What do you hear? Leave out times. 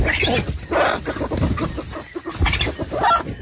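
Red junglefowl clucking: a few short calls come in bunches.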